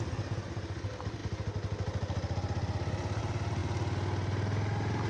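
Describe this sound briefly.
Motorcycle engine running.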